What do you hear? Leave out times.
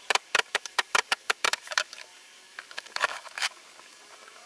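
Wooden mallet tapping a carving chisel into hardwood in quick, light strokes.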